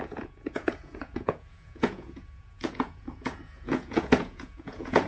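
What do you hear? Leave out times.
Plastic toy animals knocking and scraping against each other and a plastic basket as they are rummaged through: a string of irregular clicks and taps.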